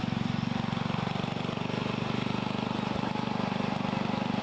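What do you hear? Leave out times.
Dynamark lawn tractor's engine running steadily as it is ridden.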